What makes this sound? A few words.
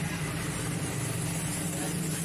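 vehicle engine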